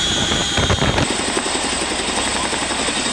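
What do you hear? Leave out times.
Helicopter rotor and engine noise with wind rush, in several spliced clips. The sound shifts abruptly at each cut.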